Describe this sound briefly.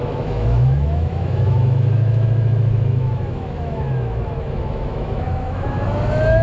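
Dodge Challenger Hellcat's supercharged 6.2-litre Hemi V8, breathing through a Bwoody cold-air intake, accelerating.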